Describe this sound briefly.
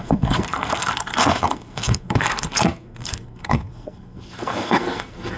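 A cardboard hobby box of 2021-22 Upper Deck Series Two hockey cards being opened and its card packs torn open by hand.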